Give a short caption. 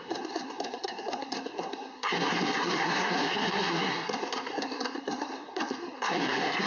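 A large group of drummers playing fast, dense drumming in a big sports hall.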